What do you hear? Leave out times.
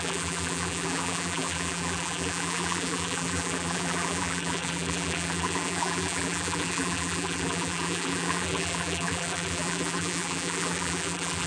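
Kubota DC-70 rice combine harvester's diesel engine running steadily under load as it cuts and threshes rice, a constant low drone with a steady high hiss over it.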